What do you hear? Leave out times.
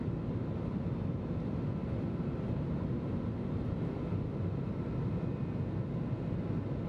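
Airbus A320's jet engines at climb power after takeoff, heard inside the cabin over the wing: a loud, steady, deep rumble with a faint even hum above it.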